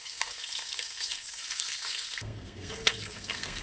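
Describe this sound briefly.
Chopped bacon sizzling as it fries in its own rendered fat in an enameled cast-iron Dutch oven, stirred with a silicone spatula, with a couple of sharp clicks of the utensil against the pot.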